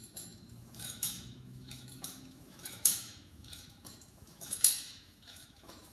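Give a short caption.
Chain-linked nunchaku swung through repeated overhead forward strikes, its metal chain clinking sharply each time it snaps through the strike and catch.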